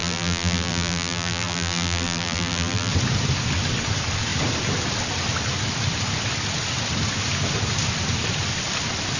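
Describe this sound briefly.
Heavy rain falling steadily, with low thunder rumbling through it and swelling and fading several times.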